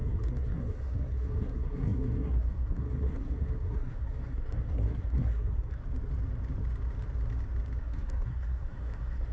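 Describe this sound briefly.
Steady low rumble of a moving Amtrak passenger train heard from inside the car, with a faint hum of steady tones running under it.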